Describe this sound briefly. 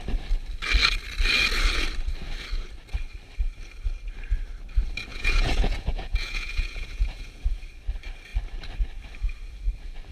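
Skis scraping and hissing across snow in a series of turns, with wind buffeting the microphone as a steady low rumble underneath.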